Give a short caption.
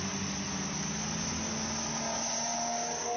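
Several car engines accelerating past one after another on a wet road, their notes rising in pitch as each car pulls away.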